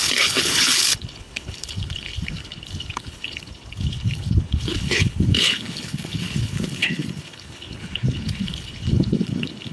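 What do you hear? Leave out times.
Food sizzling in hot oil.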